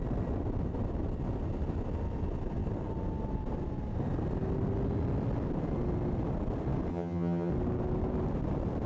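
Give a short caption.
Kawasaki Z900 inline-four engine accelerating hard.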